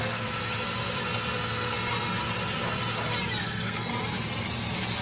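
An engine running steadily at idle, a low even drone.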